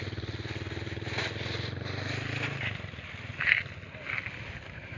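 A small engine runs steadily, then fades out about two and a half seconds in. A few short crinkles of a thin plastic bag being handled follow.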